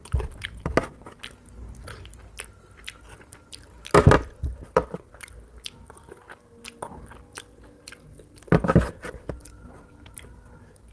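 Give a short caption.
Close-up chewing and lip-smacking of a man eating rice mixed with mutton curry by hand. Scattered short, wet mouth clicks.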